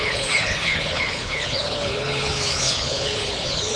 Coronel Segui, Provincia de Buenos Aires, Argentina - Morning
Morning, birds, wind, lambs